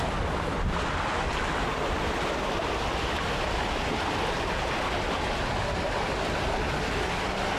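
Steady rush of shallow river water flowing around a concrete pillar, with a brief bump about half a second in.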